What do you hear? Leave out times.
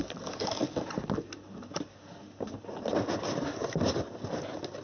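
Unboxing handling noises: a cardboard box and its packaging scraped, rustled and knocked about in irregular bursts, with sharp clicks among them.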